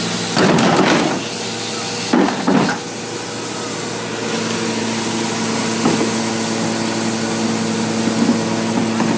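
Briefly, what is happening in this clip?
Rear-loading garbage truck with a cart tipper.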